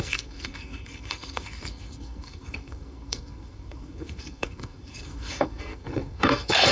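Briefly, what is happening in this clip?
Hard plastic Mr. Potato Head parts being handled and fitted into the hollow plastic potato body: scattered small clicks and scrapes.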